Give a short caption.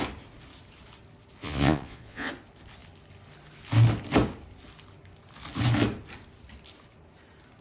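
Leafy cilantro being handled and cut with a knife on a wooden cutting board: about six scattered knocks and rustles.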